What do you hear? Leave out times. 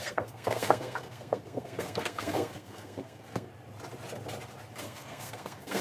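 Plastic and fabric rustling with soft knocks and thuds as a mattress and bedding are handled: a vinyl bath mat and shower curtain are laid on the bed base, the mattress is lowered onto them and the duvet is pulled straight.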